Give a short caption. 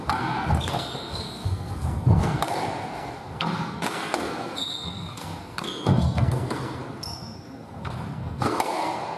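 Squash rally: the ball smacking off rackets and thudding against the court walls again and again, with short high squeaks of shoes on the wooden floor.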